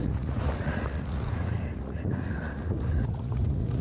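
Wind and water noise around a small aluminium boat: a steady low noise with a couple of faint knocks.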